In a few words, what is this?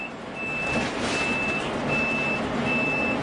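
turn-signal beeper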